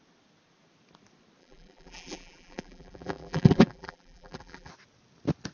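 Scattered small clicks and knocks over a quiet background. A soft rustle comes about two seconds in, a cluster of knocks ends in one loud sharp knock about three and a half seconds in, and a few more clicks follow near the end.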